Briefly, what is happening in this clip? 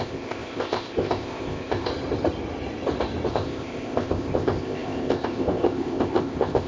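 Freight train of tank wagons rolling past: a continuous rumble with a rapid, irregular run of wheel clicks and knocks on the track.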